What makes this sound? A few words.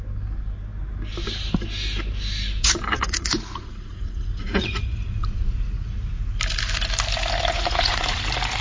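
pouring liquid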